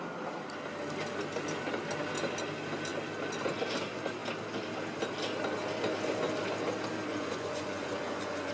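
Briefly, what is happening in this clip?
The engine of a tracked drain-laying machine runs steadily.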